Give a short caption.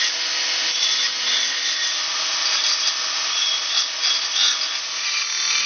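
Ameribrade belt grinder running with a steady whine as an O-1 tool steel cleaver blank is ground against the moving abrasive belt, a continuous hissing grind.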